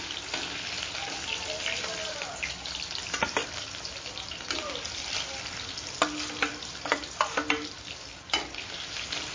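Rohu fish steaks frying in hot mustard oil in an aluminium kadai, with a steady sizzle. A metal spatula clinks against the pan a few times, mostly in the second half, some clinks ringing briefly.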